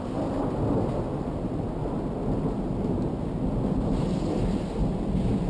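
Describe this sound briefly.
A long roll of thunder that breaks just before and rumbles on for the whole stretch, over falling rain.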